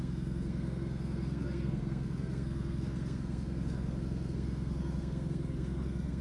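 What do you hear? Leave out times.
Diesel train's running noise heard from inside the carriage: a steady, loud engine drone with a low hum, and a few faint clicks from the wheels on the track.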